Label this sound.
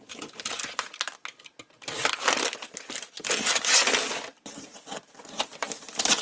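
wrapping paper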